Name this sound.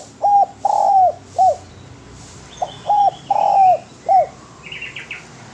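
dove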